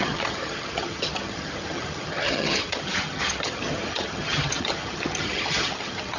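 Scattered light clicks and taps from cage parts being handled, with a brief rustle about two and a half seconds in.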